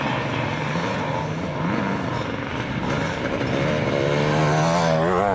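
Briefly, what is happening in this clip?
Classic motocross motorcycles racing, engines revving with the pitch rising and falling as the throttle is worked.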